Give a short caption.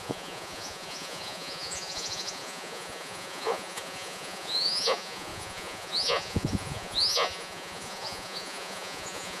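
Animal calls.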